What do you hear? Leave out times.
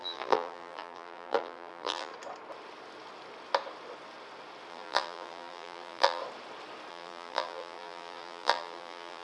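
Acqua pazza of sawara fillets and clams simmering in a frying pan.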